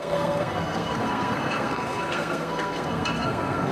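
Outdoor show-jumping arena ambience that cuts in abruptly from silence: a steady background noise with faint high ringing tones and a few light knocks.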